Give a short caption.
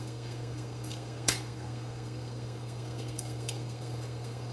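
Metal cookware clinking over a steady low kitchen hum: a few scattered clinks.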